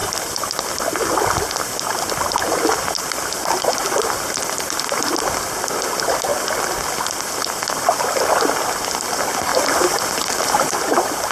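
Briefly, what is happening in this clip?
Heavy rain: single drops tap sharply and irregularly on the camera and rain gear over a faint hiss.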